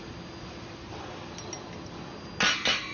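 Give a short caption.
Stud welding gun firing a 1/2-inch shear stud.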